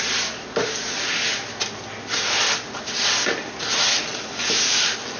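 A spatula scraping and stirring granulated sugar and coconut oil in a large mixing bowl: repeated short scraping strokes, with a sharp knock about half a second in and a few fainter knocks later.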